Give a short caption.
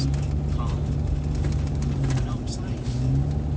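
Car cabin noise on the move: a steady low engine and road drone, its engine note stepping up and down a few times.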